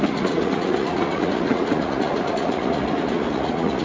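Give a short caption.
Miniature train, pulled by a coal-fired steam locomotive, heard from aboard a passenger car while moving: a steady rumble and rattle of the wheels and cars on the rails, with light clicks.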